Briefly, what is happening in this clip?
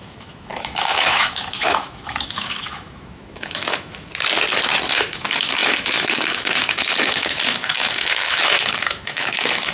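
Plastic wrapping of a blind-box figure being crinkled and crumpled by hand.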